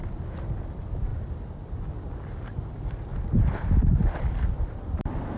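Wind rumbling on a camcorder microphone, with footsteps crunching through dry leaf litter. The rumble and crunching swell louder about three and a half seconds in, and the sound cuts out for an instant near the end.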